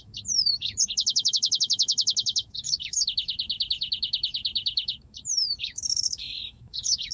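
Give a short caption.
Male weaver (manyar) singing.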